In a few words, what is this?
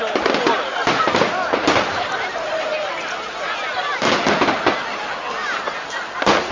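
fireworks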